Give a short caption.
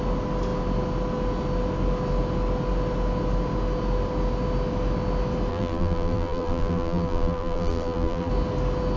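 Inside a tram standing still: a steady electrical hum from its onboard equipment, with one constant whining tone over a low rumble.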